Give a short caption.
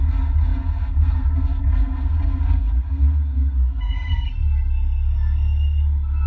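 Renault Mégane N4 rally car's engine idling with a deep rumble in the cabin as the car creeps slowly.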